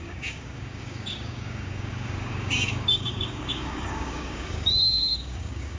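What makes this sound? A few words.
road traffic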